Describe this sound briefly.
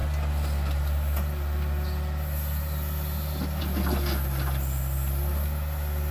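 Doosan DX55 mini excavator's Yanmar 4TNV diesel engine running steadily under digging load, with a few short knocks from the bucket working the dirt and rock.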